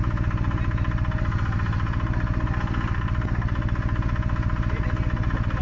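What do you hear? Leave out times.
Engine of a borehole drilling rig running steadily at constant speed, an even drone with no change in pitch.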